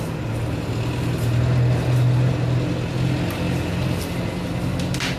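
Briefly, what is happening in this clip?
Industrial sewing machine's motor humming steadily as fabric is handled at the presser foot.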